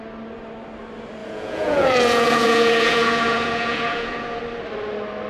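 Formula 1 car's turbo V6 passing close by about one and a half seconds in: it comes in suddenly, its pitch drops sharply as it goes past, then it fades. Other cars' engines are heard farther off throughout.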